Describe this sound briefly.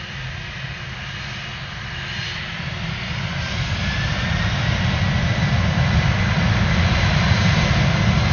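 Boeing 747 freighter's jet engines spooling up to takeoff thrust.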